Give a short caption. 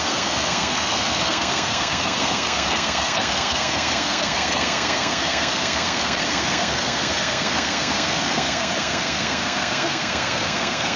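Steady rush of white water pouring over rock ledges in a river cascade, loud and unbroken.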